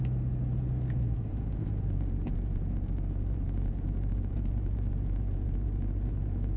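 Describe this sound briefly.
Car cabin noise while driving on a wet road.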